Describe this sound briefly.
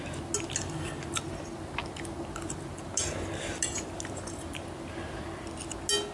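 Metal fork scraping and clinking against a plate while picking up the last noodle scraps.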